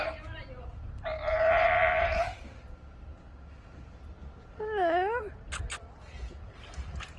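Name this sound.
sea lion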